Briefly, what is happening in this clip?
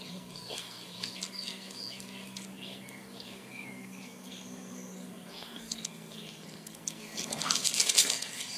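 Small birds chirping and twittering over a low steady hum.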